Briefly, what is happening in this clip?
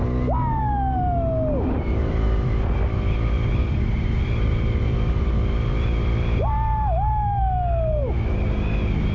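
Motorcycle running at road speed, with wind rushing over the rider's microphone.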